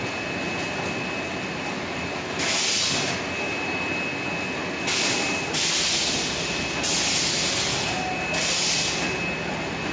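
Automatic water-bottle rinsing-filling-capping machine running with a steady mechanical clatter, broken by repeated bursts of high hissing every second or two. A faint high whistle comes and goes.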